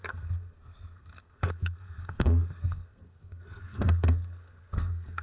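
A series of loud knocks and thumps, the loudest a little under two and a half seconds in and again around four seconds in, over a steady low rumble of handling noise on the microphone. This is a camera and its wearer's gear bumping against the planks of a wooden hut.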